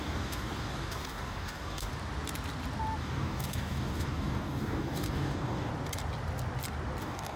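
Hens pecking and tearing at cabbage leaves: irregular sharp clicks of beaks over a steady low rumble.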